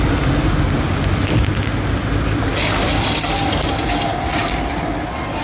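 Cars driving over a road–rail level crossing, their rumble fading, with a sharp thump from tyres crossing the rails about one and a half seconds in. About halfway through, a faint thin wavering tone with some light high rattling comes in.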